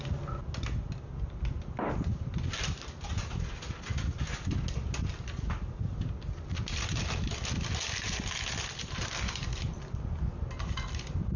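Parchment paper crinkling as it is pressed and folded into a ceramic loaf pan, loudest about halfway through, with scattered sharp clicks and knocks of handling before and after.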